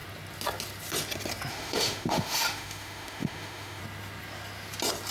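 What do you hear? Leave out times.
Hands mixing a soft biscuit dough in a glass mixing bowl while a little flour is added from a plastic scoop, with scattered light knocks and clinks against the bowl.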